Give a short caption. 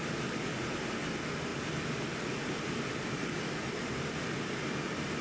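Mikron VCE800 Pro vertical milling machine running, its spindle turning a small end mill through a metal block.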